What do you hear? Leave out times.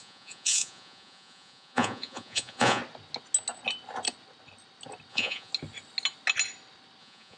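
Irregular metallic clicks, clinks and knocks from hand tools working the compressor-wheel shaft nut on a turbocharger's ball-bearing center cartridge.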